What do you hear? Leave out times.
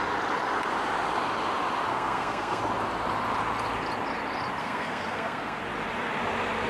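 Steady wash of outdoor town noise from road traffic, with no single sound standing out.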